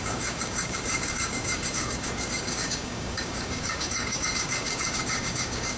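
Razor blade scraping along a mountain-bike fork stanchion in quick, short strokes, shaving cured nail-polish filler flush so that it stays only in the scratches. The scraping is faint, with a short break a little past halfway.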